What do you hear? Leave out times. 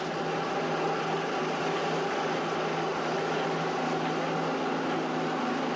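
Steady, loud noise of underground mine machinery, a constant hum with several steady tones.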